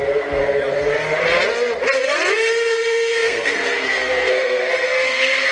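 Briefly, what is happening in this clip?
High-revving racing car engine running hard.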